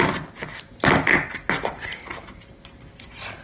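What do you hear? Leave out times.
Hands handling and unpacking iPhone X accessories.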